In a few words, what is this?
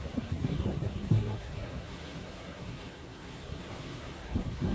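wind noise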